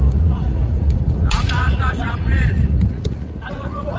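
Football players' short high-pitched shouts on the pitch, with sharp knocks of a ball being kicked, the loudest about one and a half seconds in and another about three seconds in, over a steady low rumble.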